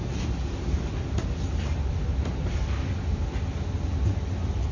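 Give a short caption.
Steady low rumble inside a Kawasaki Heavy Industries C151 metro train car, with a few faint clicks and rattles.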